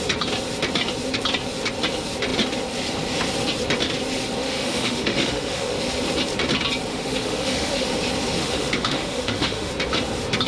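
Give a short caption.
Egg fried rice being stir-fried in a wok: a metal wok ladle and spatula scrape and clack against the pan in quick, irregular strokes while the rice sizzles.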